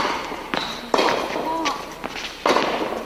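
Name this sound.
tennis ball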